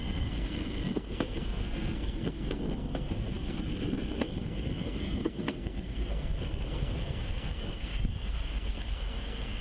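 Stadler FLIRT diesel multiple unit passing close by and running away, heard through wind on the microphone, with a few sharp clicks as it goes past.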